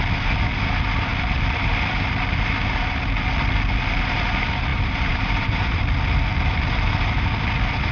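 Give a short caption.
Boss Hoss motorcycle's 8.2-litre (502 cubic inch) Chevrolet big-block V8 running at a steady cruise, with wind rushing over the microphone. No revving changes.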